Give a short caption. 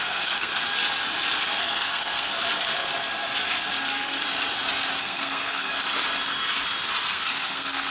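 Toy train of a motorized Christmas village ornament running around its circular track.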